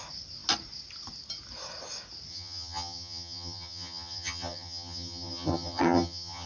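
Crickets chirring steadily in the night background, a continuous high pulsing trill. A few short clicks and a brief louder noise about five and a half seconds in break over it.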